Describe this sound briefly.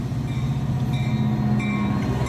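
Metra diesel commuter train passing close by.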